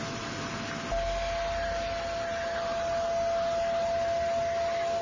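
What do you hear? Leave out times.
Vacuum cleaner sucking through a corrugated hose while cleaning car floor mats.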